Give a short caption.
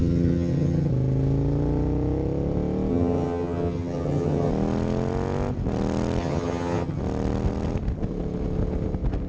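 Aprilia RSV Mille's 998 cc V-twin engine under way, rising in pitch as it accelerates and dropping back at each gear change.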